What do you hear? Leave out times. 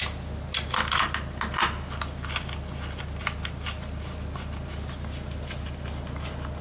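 Small, irregular clicks and clacks of a mechanical keyboard being assembled: a screwdriver and fingers working among the switches and the aluminium plate in its metal case.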